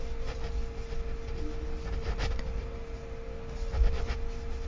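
Crocheting by hand: a metal crochet hook working worsted-weight acrylic yarn, giving soft scratchy rustling with a few small ticks as loops are pulled through.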